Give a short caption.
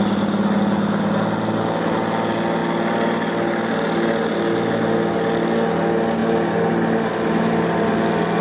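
The MV Quinsam car ferry's engines run as it moves slowly into its slip.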